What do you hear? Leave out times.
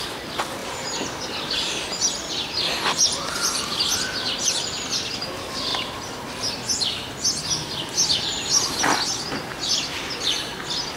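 Small birds chirping, a dense, continuous stream of short high chirps over steady outdoor background noise.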